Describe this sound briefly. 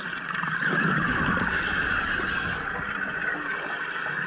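A diver breathing underwater through a compressor-fed (hookah) regulator.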